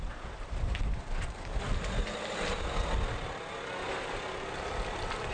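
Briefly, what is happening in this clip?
A red Peugeot Partner van's engine as it drives out of the yard.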